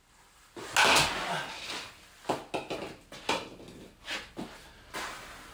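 Easton Salvo slowpitch softball bat hitting a ball off a tee: one loud sharp crack with a short ring about a second in, followed by several light clicks and knocks as balls are handled.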